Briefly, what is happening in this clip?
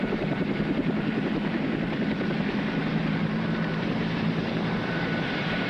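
Helicopter running steadily, a thin high whine sitting over the engine and rotor noise.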